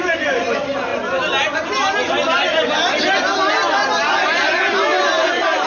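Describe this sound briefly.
An angry crowd of men, many voices talking and shouting over one another at once, loud and unbroken.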